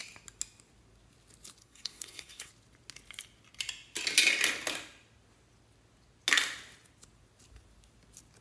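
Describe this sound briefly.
Hands handling and opening a lollipop-shaped plastic slime container and working the slime out of it.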